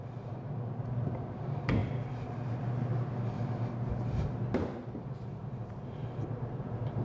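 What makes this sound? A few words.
rolling pin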